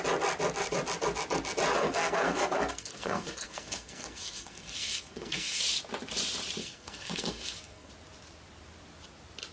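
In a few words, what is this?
pen on paper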